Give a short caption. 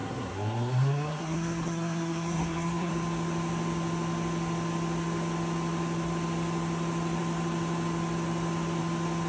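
Citizen L12VII CNC Swiss-type lathe spindle running with a steady whine.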